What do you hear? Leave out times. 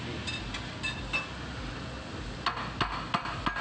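Hammer blows: a few lighter taps.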